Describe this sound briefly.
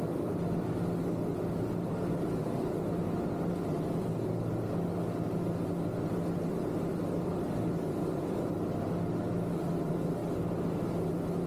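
Twin Yamaha 250 V6 outboard motors running steadily with the boat under way: a constant low engine drone with a rushing haze over it, level throughout.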